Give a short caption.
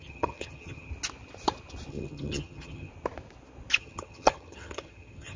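Tennis rally on a hard court.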